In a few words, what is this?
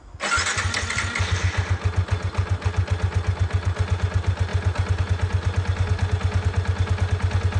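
motorcycle engine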